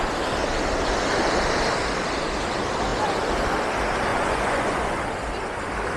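Small Caribbean waves breaking and washing up the sandy shore, the surf swelling and easing every few seconds, with a low rumble of wind on the microphone.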